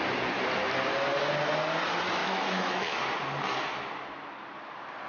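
Seat Leon Cupra 300's turbocharged 2.0-litre four-cylinder engine accelerating hard past the camera, its note rising, then fading as the car drives away.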